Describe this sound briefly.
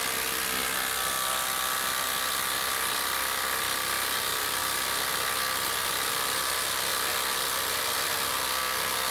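Ryobi HP brushless impact driver hammering steadily as it drives a lag screw into wood.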